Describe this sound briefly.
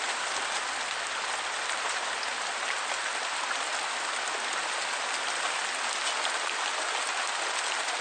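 Steady rain falling.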